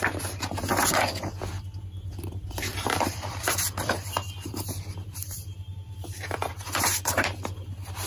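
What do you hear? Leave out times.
Pages of a picture book being turned by hand: paper rustling and flapping in several short bursts, over a steady low hum.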